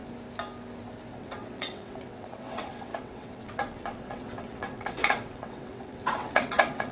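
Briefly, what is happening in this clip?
Wooden spoon stirring and scraping a thick roux-and-stock paste in a stainless steel saucepan.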